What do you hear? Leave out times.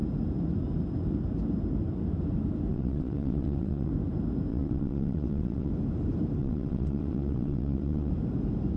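Steady low rushing drone of a jet airliner's cabin in flight: engine and airflow noise heard from a window seat, unbroken throughout, with a faint steady high whine above it.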